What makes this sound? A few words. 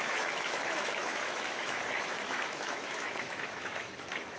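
audience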